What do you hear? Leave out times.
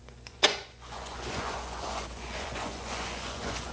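Hand tools stripping an old upholstered chair frame: metal prying at staples and spring clips, giving scattered sharp clicks and knocks.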